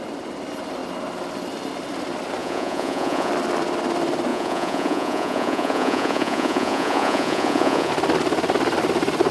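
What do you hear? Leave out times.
Helicopter running steadily.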